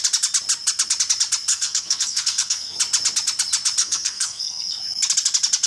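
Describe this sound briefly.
Eurasian tree sparrow chattering.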